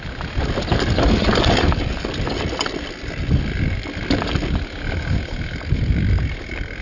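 Mountain bike rolling down a dry dirt trail: tyres rumbling over loose gravel and the bike rattling over bumps, with wind buffeting the microphone. The clatter is loudest about a second or two in.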